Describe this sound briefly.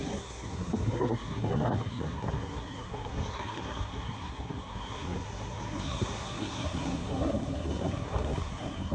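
Farm tractor engine running steadily.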